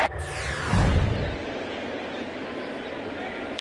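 Baseball stadium crowd noise: cheering cut off abruptly, a low thud about a second in, then a steady crowd murmur. Just before the end comes the single sharp crack of a bat hitting the ball.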